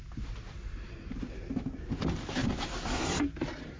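Rummaging through a storage box of packaged toy cars: low handling noise with two light knocks a little over two seconds in, then a brief rustle.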